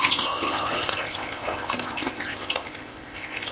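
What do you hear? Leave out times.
Lemon juice concentrate poured through a funnel into a glass bottle, splashing and trickling, with a faint rising tone as the bottle fills.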